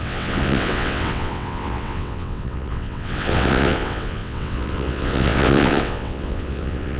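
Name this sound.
ocean waves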